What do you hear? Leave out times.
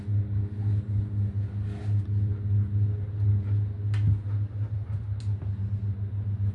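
A steady low machine hum, with scattered light clicks and taps over it.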